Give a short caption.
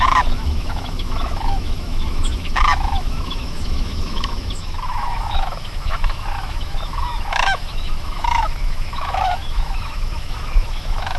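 Wild bird calls over a steady low rumble.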